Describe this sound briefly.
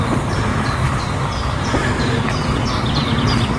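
Common nightingale singing.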